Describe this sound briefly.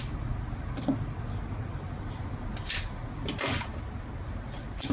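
Hard plastic parts of a hobby RC car's chassis and suspension clicking and knocking as they are handled and taken apart.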